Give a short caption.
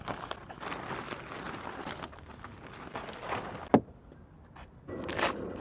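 Protective film and paper wrapping being peeled and torn off a new car's panels and glass, crinkling and tearing in spells, with a few sharp clicks between them.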